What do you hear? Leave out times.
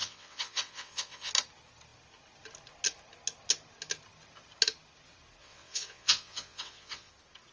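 Irregular clicks, taps and light knocks as a floppy disk drive's metal frame and its cable connectors are handled and seated into a computer's plastic case, in clusters with short pauses between.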